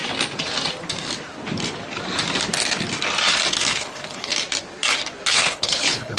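Coins clinking and sliding on a wooden counter as they are counted out by hand: a run of short metallic clicks, coming more thickly near the end.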